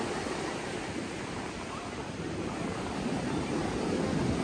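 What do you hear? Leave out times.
Ocean surf washing steadily on the beach, with wind rumbling on the microphone at times.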